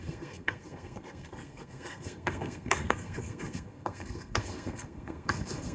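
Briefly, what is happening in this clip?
Chalk writing on a green chalkboard: irregular taps and short scrapes as the letters are stroked out.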